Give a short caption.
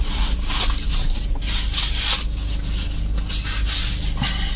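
Rubber gorilla mask with fake fur rustling and rubbing as it is pulled on over the head and adjusted by hand, in irregular scrapes, over a steady low rumble in the car cabin.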